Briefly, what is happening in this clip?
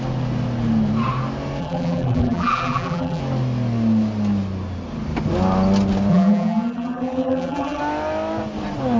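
In-car sound of a BMW E30 rally car driven hard on a stage. The engine pulls up through the revs, with sharp drops at each upshift.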